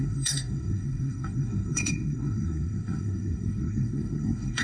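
A metal spoon clinking against a stainless steel pot three times, the first about half a second in and the loudest, over a continuous low hum with a regular pulse.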